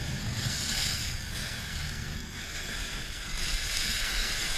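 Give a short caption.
Boat at sea: a steady low engine drone under rushing, surging water and wind on the microphone.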